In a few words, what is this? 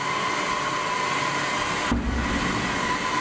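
hydraulic press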